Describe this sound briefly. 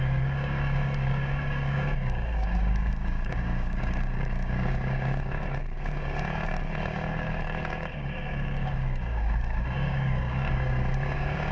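Suzuki DR200's single-cylinder four-stroke engine running on a rough dirt trail, its pitch rising and falling repeatedly as the throttle is worked on and off. Occasional knocks and clatter come through from the bike over the rough ground.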